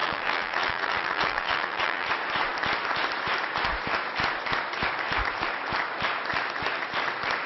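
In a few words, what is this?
applause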